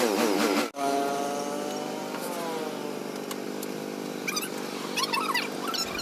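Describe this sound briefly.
Motorcycle engines revving, their pitch rising and falling in long swells, broken into several pieces by abrupt edits.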